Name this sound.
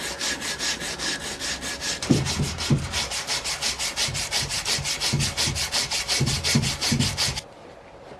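hand sanding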